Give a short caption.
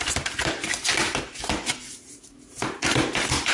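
A tarot deck being shuffled by hand: quick runs of clicking and slapping cards in three bursts, with short pauses between them.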